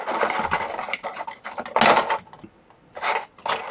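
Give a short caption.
Hard plastic model-kit parts being handled and set against each other: light rustling and small clicks.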